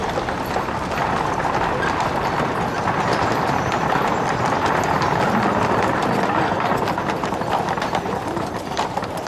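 Horse hooves clip-clopping on cobblestones over a steady hiss of street noise, the hoofbeats standing out more clearly near the end as the noise fades.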